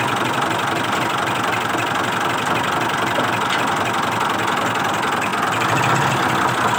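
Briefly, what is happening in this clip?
Massey Ferguson 135 tractor engine running steadily just after starting, with a knocking clatter.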